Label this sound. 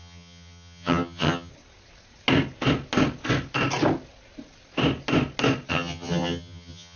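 hammer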